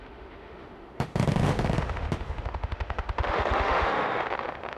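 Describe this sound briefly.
Japanese aerial firework shells bursting.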